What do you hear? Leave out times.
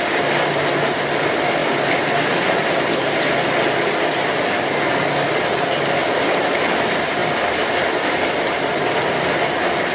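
Steady rain, a dense even hiss of countless falling drops that keeps the same level throughout.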